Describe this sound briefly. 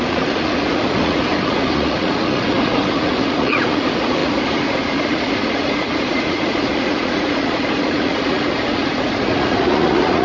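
Steady rumble of running vehicle engines and road traffic.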